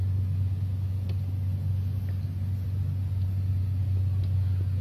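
Worn, second-hand Sakamoto 420 cc (13.5 HP) single-cylinder engine running on LPG through a converter kit. It holds a steady low drone at an even speed, with no change in revs.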